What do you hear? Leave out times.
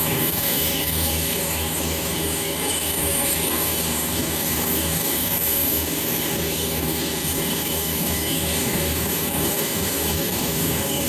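Kärcher K3 electric pressure washer running steadily, its motor and pump humming under the hiss of the water jet spraying onto a car's body panels and wheel for the final rinse.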